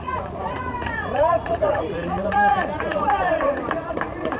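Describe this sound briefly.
Players' voices calling and talking on a softball field, none of it clear enough to make out as words, with scattered short sharp clicks.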